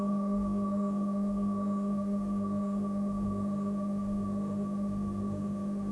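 Forged singing bowl, 19 cm and tuned near 199 Hz (G), ringing on with a steady low hum and fainter higher overtones, slowly fading.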